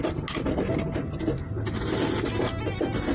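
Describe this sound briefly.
Hands handling a miniature model truck cab and working it with a utility knife: irregular clicks, scrapes and rustles.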